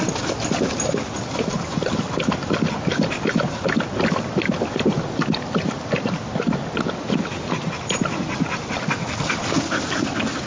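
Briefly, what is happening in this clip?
A dog panting and moving about, with many small clicks and scuffs.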